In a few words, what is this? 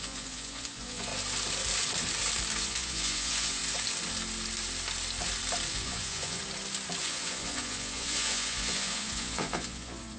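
frying onion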